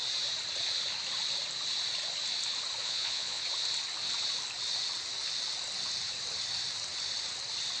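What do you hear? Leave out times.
Small stream of water flowing and trickling steadily over rocks at a cave mouth, a continuous hiss with a few faint low bumps early on.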